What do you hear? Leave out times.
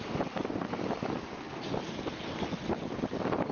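Gusty wind buffeting the microphone on a boat at sea, over the wash of choppy water alongside the hull.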